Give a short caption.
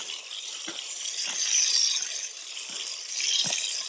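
Burger patties and mushrooms frying in hot grease in a pan on a camp stove: a steady sizzle that swells and fades, with frequent small pops and crackles.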